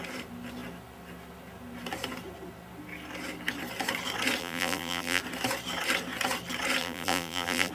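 3D-printed plastic cam turned by hand, rubbing against its cam followers while the slotted arm slides back and forth in its guides: a light scraping and clicking of plastic parts that gets busier about two and a half seconds in.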